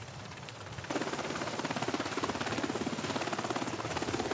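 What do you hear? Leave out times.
Helicopter rotor and engine noise, loud and steady.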